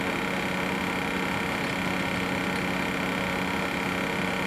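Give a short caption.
A steady electrical hum made of several level tones from a running Smith Corona PWP220 word processor.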